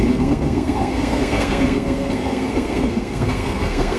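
Rovos Rail passenger train running along the track at about 60 km/h, heard from its open observation deck: a steady rumble of wheels and carriage with air rushing past.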